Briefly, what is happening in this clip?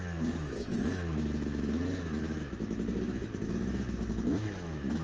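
Two-stroke Yamaha dirt bike engine being ridden off, its pitch rising and falling over and over with the throttle.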